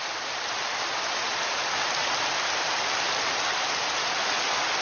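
Steady rainfall, an even hiss of rain fading in from faint over the first couple of seconds and then holding steady.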